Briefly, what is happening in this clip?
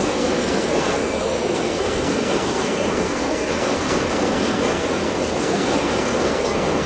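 Empty open coal wagons of a long Babaranjang coal train rolling past on a curve: a steady rumble and clatter of steel wheels over the rails.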